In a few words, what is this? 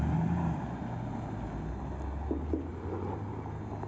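loader engine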